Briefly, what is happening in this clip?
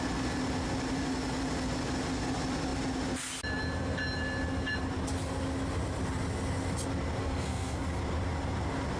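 Amtrak passenger train led by two GE P42DC diesel locomotives rolling past: the locomotives' diesel engines running steadily with the rumble of the cars' wheels on the rails.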